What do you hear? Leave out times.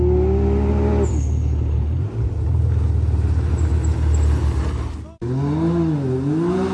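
Can-Am Maverick X3 side-by-side's turbocharged three-cylinder engine driving along a gravel road toward the listener.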